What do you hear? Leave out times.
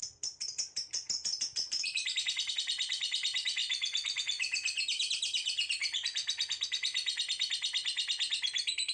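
A lovebird calling.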